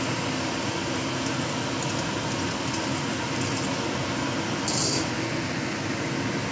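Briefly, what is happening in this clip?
Steady hiss of leafy greens and bean sprouts cooking in a hot wok.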